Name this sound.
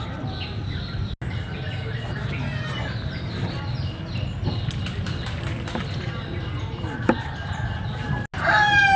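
rooster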